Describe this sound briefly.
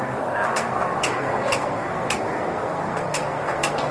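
Sharp metallic clicks and clinks at irregular intervals, about ten of them in the first two-thirds: hand tools knocking against metal while working in a diesel pickup's engine bay, over a faint steady hum.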